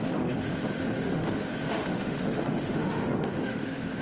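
Steady engine and road noise of a moving vehicle, heard from on board while it drives along.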